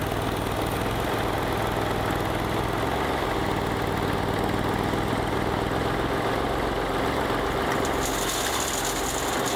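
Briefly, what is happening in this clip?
A small skid-steer loader's engine and a backhoe's engine running together.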